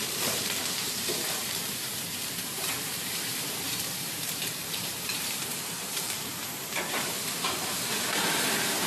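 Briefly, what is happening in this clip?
Chicken pieces sizzling on a gas grill.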